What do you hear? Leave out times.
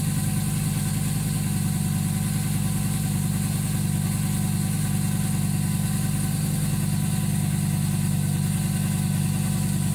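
Lamborghini Gallardo's V10 engine starting.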